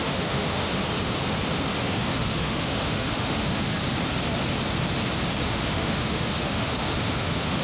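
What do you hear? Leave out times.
Waterfall in flood.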